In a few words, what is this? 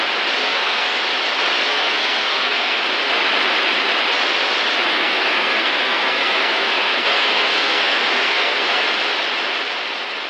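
hiss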